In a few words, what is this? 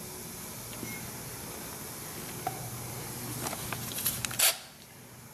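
power tool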